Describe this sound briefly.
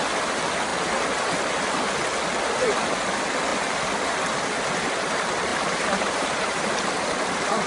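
Shallow river running fast over rocks in small rapids: a steady, even rushing of water.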